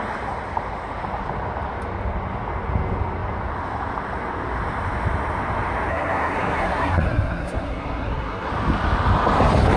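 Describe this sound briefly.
Traffic noise on a multi-lane city boulevard: steady road and tyre noise.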